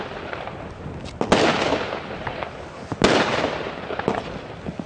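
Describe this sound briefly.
Aerial fireworks bursting one after another.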